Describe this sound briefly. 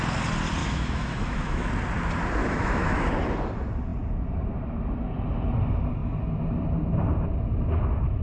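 Car being driven: a steady low rumble of engine and tyres on the road.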